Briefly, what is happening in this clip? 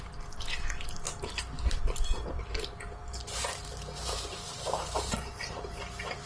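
Biting and chewing a beef burrito close to the microphone.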